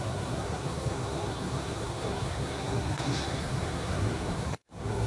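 A golf club striking a ball off the tee: one sharp click about halfway through, over steady outdoor background noise with a faint, steady high tone. Near the end the sound drops out briefly.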